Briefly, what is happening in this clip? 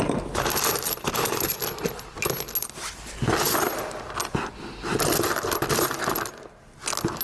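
Loose metal engine parts clinking and clattering as a hand rummages through a box of old parts.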